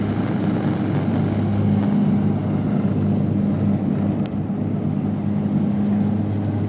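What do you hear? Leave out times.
Bombardier Dash 8 Q400's turboprops and six-bladed propellers at takeoff power, heard inside the cabin: a loud, steady low propeller drone over engine rumble.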